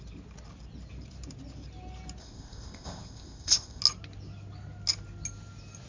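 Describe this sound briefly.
Sharp metallic clinks as the cam sprocket and timing chain are worked loose by hand on a Yamaha Jupiter motorcycle's cylinder head.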